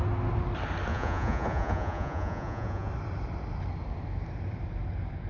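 Road traffic: a passing vehicle's rushing noise swells about half a second in and slowly fades away, over a steady low rumble.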